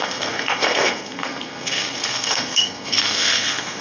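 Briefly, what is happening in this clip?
Clear plastic blister packaging and bubble wrap being pried open and handled: crinkling and crackling with many sharp clicks.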